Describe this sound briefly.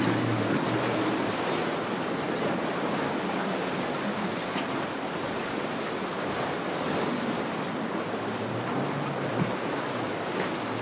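Rough surf and wind noise as waves break in a choppy inlet, with a boat's engine droning faintly at times under the water noise.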